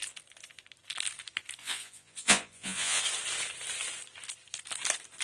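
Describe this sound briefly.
Plastic wrapping on firecracker packs and a plastic shopping bag crinkling and rustling as the packs are handled. Several sharp clicks are mixed in.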